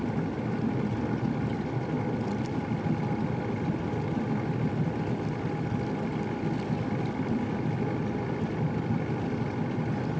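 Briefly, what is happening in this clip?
Boat motor running steadily: a constant, unchanging hum with a few steady whining tones over it.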